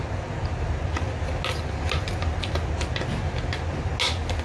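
Hard plastic parts of a toy playset base clicking and knocking as they are handled and pressed together. There are a few small clicks, then one louder snap about four seconds in, a tight-fitting part going into its slot.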